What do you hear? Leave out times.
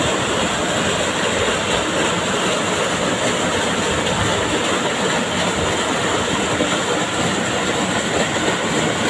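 Rushing white water of a rocky waterfall cascade, a loud steady rush.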